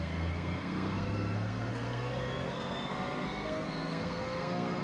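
Toyota GR Yaris's turbocharged 1.6-litre three-cylinder engine pulling hard under full throttle from low revs, its pitch rising steadily, heard from inside the cabin. Higher whines from the big turbo and the gearbox rise along with it.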